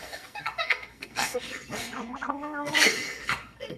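A cat licking and lapping food off a spoon: irregular wet smacking and clicking mouth sounds, with a short low murmur about two seconds in.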